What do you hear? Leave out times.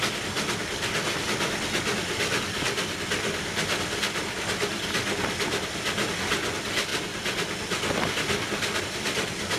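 Steam locomotive running, heard from the footplate: a steady rush of steam, exhaust and wheels on the rails.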